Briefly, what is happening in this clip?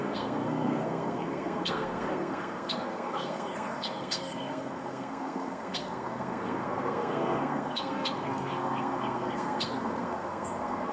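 Outdoor backyard sound with small birds chirping: scattered short, high chirps and a couple of quick sweeping calls over a soft, low background rumble.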